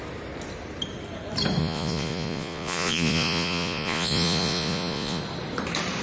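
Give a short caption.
Badminton rally: rackets striking a shuttlecock in sharp, irregular clicks.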